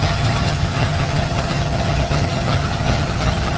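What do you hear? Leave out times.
Two EMD GP38-2 diesel-electric locomotives passing close by, their 16-cylinder two-stroke engines running with a steady low drone.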